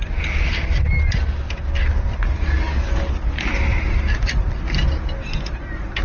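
Scattered light metallic clicks and clinks of hand tools and a brake caliper's spring clip being worked by hand, over a steady low rumble.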